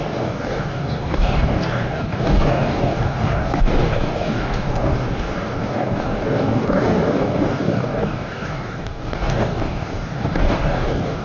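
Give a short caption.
Longboard wheels rolling over an asphalt path: a steady rumble broken by sharp knocks now and then.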